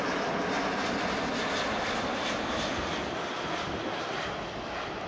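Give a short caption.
A Boeing 777's twin jet engines on landing approach, passing low and close.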